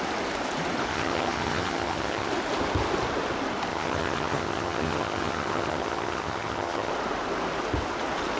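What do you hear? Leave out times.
Steady rushing of fast river water over a small wave, with a few brief low knocks.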